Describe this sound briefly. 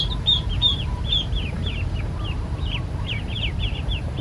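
A brood of ducklings peeping constantly.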